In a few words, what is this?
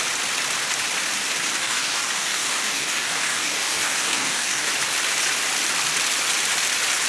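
stream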